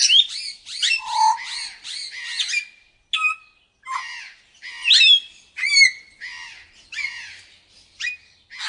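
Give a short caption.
Wild birds calling, with assorted chirps, whistles and short sliding calls.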